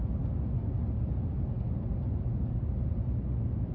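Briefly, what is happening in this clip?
Cabin noise of an Airbus A350's Rolls-Royce Trent XWB engines at takeoff thrust, heard from inside the cabin over the wing: a steady, loud low rumble of engine and airflow noise through lift-off and the initial climb.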